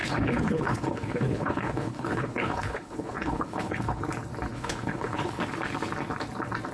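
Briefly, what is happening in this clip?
Pot of salted water at a full boil, bubbling and popping steadily around pieces of peeled breadfruit.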